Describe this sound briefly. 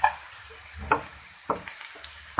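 Sliced onions frying in oil in a pan, sizzling with a steady hiss, while a wooden spatula stirs them, knocking and scraping against the pan many times.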